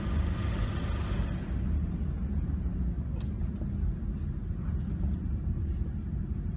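A 2013 Cadillac ATS's running A/C system is shut off about one and a half seconds in: a steady hiss stops, leaving a low rumble and a few faint clicks.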